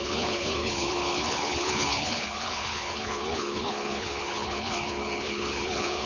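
Husqvarna 531RB two-stroke brush cutter running while cutting grass: a steady buzzing whine whose pitch wavers up and down as the engine takes load.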